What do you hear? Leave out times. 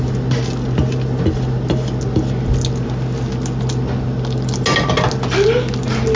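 Silicone spatula scraping a thick, wet filling out of a saucepan and pushing it around a foil baking pan, with soft squishing and scraping.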